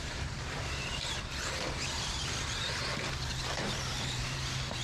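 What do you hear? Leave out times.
Electric 1/10-scale RC stadium and short course trucks racing on a dirt track: high wavering motor whine and tyre noise over a steady low hum, with several sharp knocks from the trucks.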